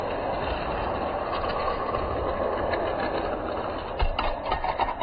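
Die-cast Hot Wheels cars rolling along orange plastic track, a steady rattle of small wheels that fades toward the end, with a cluster of clacks about four to five seconds in.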